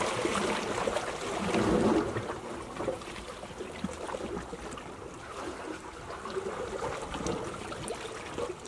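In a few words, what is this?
sea waves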